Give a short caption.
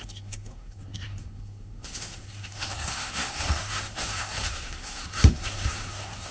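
A gloved hand mixes ground-meat gyoza filling in a glass bowl.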